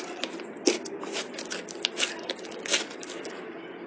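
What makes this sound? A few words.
slime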